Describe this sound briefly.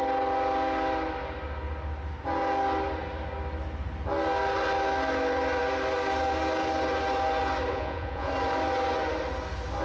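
Diesel locomotive air horn on a CSX ES44AC sounding the grade-crossing signal: the tail of one long blast, another long blast, a short one.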